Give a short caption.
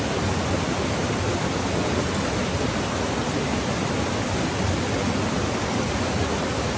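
A waterfall and the rocky stream below it running steadily: an even, unbroken hiss of falling and rushing water.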